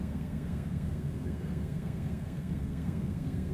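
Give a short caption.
A steady, unchanging low rumbling drone that does not rise, fall or break.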